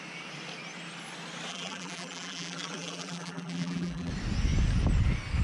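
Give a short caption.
Electric RC touring cars' motors whining as they lap the track, the pitch rising and falling as they speed up, brake and pass.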